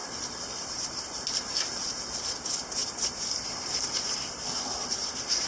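Fine steel wool with WD-40 scrubbing the metal bolsters of an old Ka-Bar slip-joint pocket knife to lift surface rust: faint, irregular scratching and rubbing.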